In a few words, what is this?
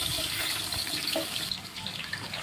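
frying onions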